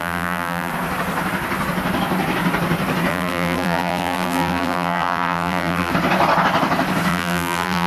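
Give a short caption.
A DR class 52.80 steam locomotive.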